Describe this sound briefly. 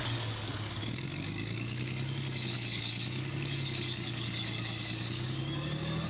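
Challenger armoured repair and recovery vehicle driving past.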